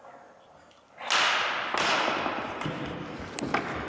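Several sharp knocks of indoor hockey sticks striking the hard ball, echoing in a large sports hall. The first, about a second in, is the loudest, and smaller taps follow near the end.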